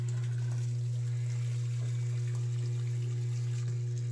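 Vibrating submersible 'sapo' well pump running under test, a loud steady low mains hum, with a stream of water pouring from its outlet pipe into a barrel. The freshly rebuilt pump is delivering water well.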